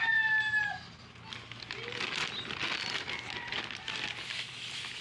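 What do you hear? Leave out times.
Clear plastic packaging bag rustling and crinkling in bursts as it is handled around a boxed carburetor.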